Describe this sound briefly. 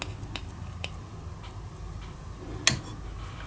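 Small plastic rice paddle and toy rice cooker handled while Konapun candy rice is scooped into a plastic sushi mould: scattered light clicks and taps of plastic on plastic.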